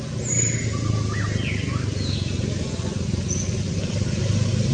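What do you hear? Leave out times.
Steady low motor-like rumble.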